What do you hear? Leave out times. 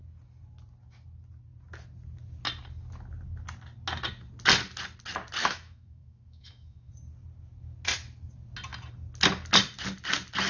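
Metal tools clicking and knocking against a brush cutter's engine while its clutch is worked loose.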